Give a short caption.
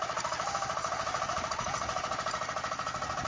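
Single-cylinder engine of a walk-behind power tiller running steadily under load with a rapid, even chugging while its rotary tines work the dirt.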